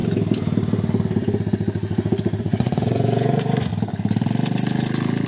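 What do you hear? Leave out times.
Pit bike trike's small single-cylinder engine running and being revved as it is ridden.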